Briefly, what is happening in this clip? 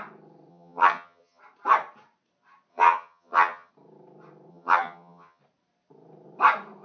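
Small poodle barking at the television in short sharp barks, often two close together.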